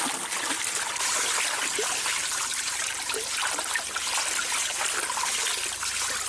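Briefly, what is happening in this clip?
Water running from a hose into a large metal basin full of leafy greens, with splashing and swishing as hands wash the leaves.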